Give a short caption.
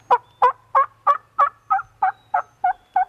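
Turkey yelping: two loud runs of about a dozen evenly spaced yelps each, every note breaking from a higher to a lower pitch, with two short sharp notes between the runs.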